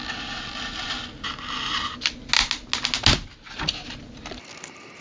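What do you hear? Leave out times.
Craft-knife blade cutting and scraping polystyrene foam: a long series of short scratchy strokes and small crunches.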